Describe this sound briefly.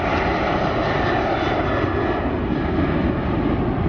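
Ryanair Boeing 737-800's CFM56 jet engines at takeoff thrust as the jet rolls past and lifts off.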